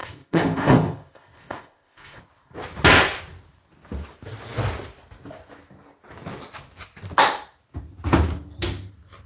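Irregular knocks and thuds of household things being handled, like cupboard doors and objects being moved about, the loudest knock about two and a half seconds in.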